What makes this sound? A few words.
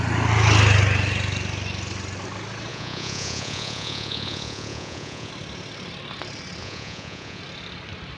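road vehicle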